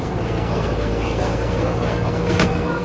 Soundscapes > Urban
amb bus roma italy kengwai cct
Journey on a bus in Rome. Recorded with a Zoom H1n, low-cut at 80 Hz. 22/10/2025 – 3:00 PM